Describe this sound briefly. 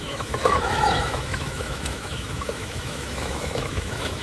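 Metal ladle clinking and scraping against a clay pot as soup is scooped out, with brief splashes of broth as it is served into small clay bowls.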